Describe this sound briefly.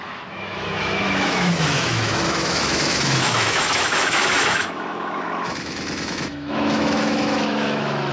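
Engines of WWII piston-engined fighter planes running hard, their note falling in pitch several times as aircraft dive or pass, cut together with long bursts of rapid machine-gun fire.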